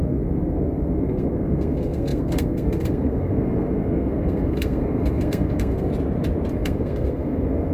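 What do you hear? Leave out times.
Steady low rumble of a OUIGO Euroduplex TGV high-speed train running, with scattered faint clicks and ticks.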